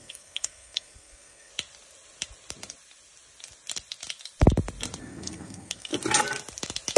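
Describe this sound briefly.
Mustard seeds and dal popping and crackling in hot oil in a steel pot during a tempering, with scattered sharp pops throughout. A few heavier knocks stand out.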